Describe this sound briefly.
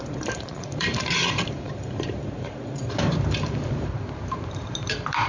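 Steel ladle scooping meat curry from a clay pot and knocking against it, with gravy dripping into a ceramic bowl. Scattered clinks and taps.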